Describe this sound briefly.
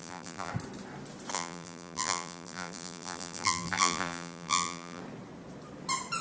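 Toy poodle giving short, high-pitched yips and barks over and over in irregular quick clusters, the excited frenzy of a wet dog after a bath.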